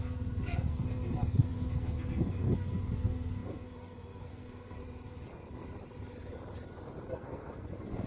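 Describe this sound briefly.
Forklift engine running steadily while it holds a car up on its forks.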